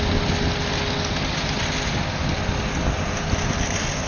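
CRF self-propelled tomato harvester at work, with the truck running alongside it: a steady low machine rumble with a constant hum.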